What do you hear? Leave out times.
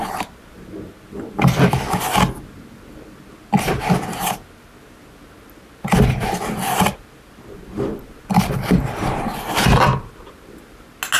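Metal spoon scooping baking soda out of a cardboard box and scraping it into a metal funnel.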